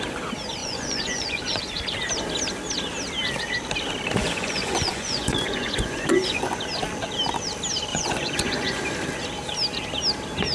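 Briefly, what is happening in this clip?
Bush ambience of many wild birds chirping and calling over one another.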